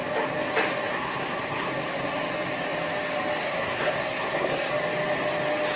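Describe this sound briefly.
Steady whirring hum and hiss of room machinery, with a constant faint tone.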